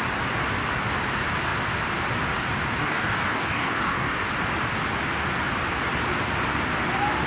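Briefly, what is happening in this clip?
Steady outdoor background noise with no breaks.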